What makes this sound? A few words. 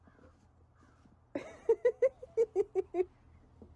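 cat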